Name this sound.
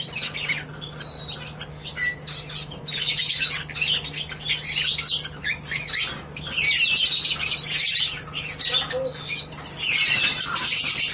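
bird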